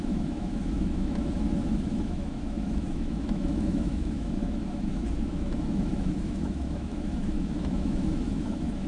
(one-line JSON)
{"title": "old grain mill in Panelia: john grzinich - panelia mill grinding wheel", "date": "2009-08-08 11:34:00", "description": "close up recording of the functioning grinding wheel at work inside the panelia village grain mill", "latitude": "61.23", "longitude": "21.97", "altitude": "38", "timezone": "Europe/Helsinki"}